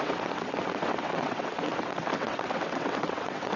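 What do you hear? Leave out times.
Heavy downpour falling steadily.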